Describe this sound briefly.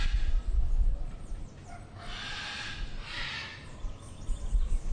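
Outdoor garden ambience: birds chirping faintly.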